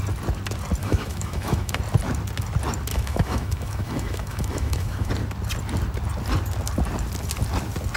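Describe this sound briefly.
Hoofbeats of a big paint gelding cantering on arena sand: a steady run of three-beat footfalls over a low, constant rumble.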